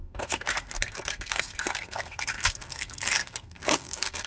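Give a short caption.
A 2021 Topps jumbo baseball-card pack's foil wrapper being torn open and crinkled by hand.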